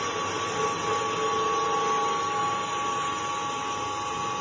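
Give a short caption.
Pulp egg tray forming machine running with a steady hum and two held tones.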